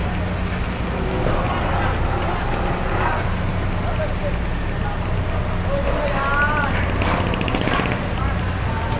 Soundscapes > Other
250801 192132 PH Ferry boat loading then leaving
Ferryboat loading, then leaving. I made this recording in the harbour of Calapan city (Oriental Mindoro, Philippines), from the deck of a ferryboat. One can hear the vehicles (cars, motorcycles and trucks) loading the ship while people are talking and shouting on the pier. When finished, the gates of the ship are activated (at #9:59) and closed, while the horn can be heard at #10:17 I really like this last part ! ;-) Recorded in August 2025 with a Zoom H5studio (built-in XY microphones). Fade in/out applied in Audacity.
harbour, motorcycles, squeak, vehicles, boom, Philippines, ferry, machinery, pier, load, heavy, noisy, port, engine, ship, field-recording, squeaking, loud, machine, Calapan-city, ferryboat, cars, voices, trucks, loading, atmosphere, bang, noise, boat, siren